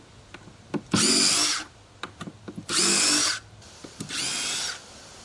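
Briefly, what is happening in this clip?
Cordless drill backing deck screws out of old wooden deck boards.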